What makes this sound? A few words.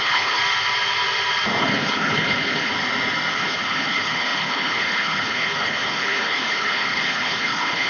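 grinder motor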